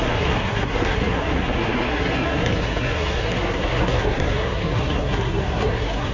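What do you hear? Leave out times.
KTM adventure motorcycle's twin-cylinder engine running steadily as the bike rides a rough, stony dirt track, with tyre noise and occasional sharp knocks from stones.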